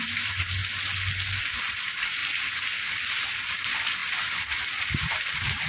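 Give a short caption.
Heavy rain falling on grass and tree leaves: a steady, even hiss.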